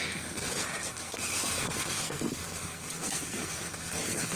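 A few faint, scattered clicks and taps of a gloved hand pressing on and handling a black plastic seat-rail bolt cover, over a faint low steady hum.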